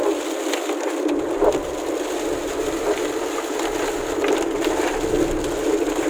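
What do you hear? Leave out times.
Heavy rain hitting a moving car's windshield and roof, heard from inside the cabin: many separate drop ticks over the car's steady running noise.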